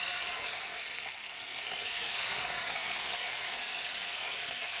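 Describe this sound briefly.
Parrot Jumping Sumo minidrone's electric wheel motors whining as it drives, the pitch rising and falling with its speed.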